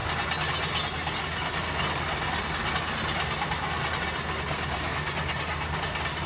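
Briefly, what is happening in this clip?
Bulldozer's diesel engine running steadily, with a continuous metallic clatter over it.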